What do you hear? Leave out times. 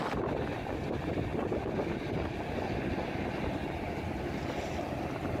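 Wind buffeting the microphone on an open seaside pier, with a low rumble from an approaching Island Line Class 483 train, a former London Underground 1938 tube stock unit.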